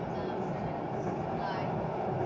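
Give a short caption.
Steady running noise inside a moving tram, with passengers' voices over it.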